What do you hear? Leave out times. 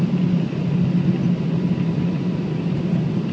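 Boeing 777-200ER engines heard from inside the cabin, spooling up to takeoff thrust.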